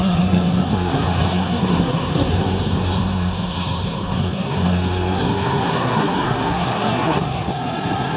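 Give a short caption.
East Midlands Trains Class 222 Meridian diesel multiple unit departing, its underfloor diesel engines running under load.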